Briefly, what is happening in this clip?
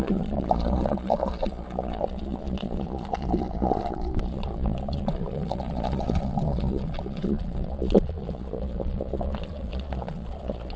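Muffled underwater sound.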